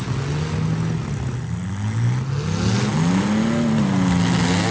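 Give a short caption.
Demolition derby SUVs' and small trucks' engines revving hard again and again.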